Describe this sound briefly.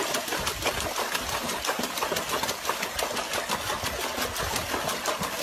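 Water splashing and churning without a break as a dog paddles hard in a plastic tub, a dense run of rapid splashes.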